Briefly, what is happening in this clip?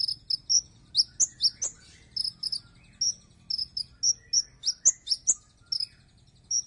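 Caged kolibri ninja (konin) sunbird singing.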